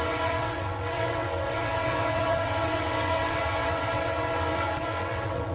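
Leslie RS-3L three-chime air horn on an approaching B40-8W diesel locomotive, sounding a long chord with a short break about half a second in and stopping just before the end. The low rumble of the locomotives' diesel engines runs underneath.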